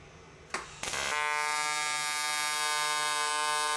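TIG welding arc on an aluminium intake tube: a steady electric buzz that starts a little over a second in, after a click, as a spot of weld is laid down to build up material for a threaded sensor port.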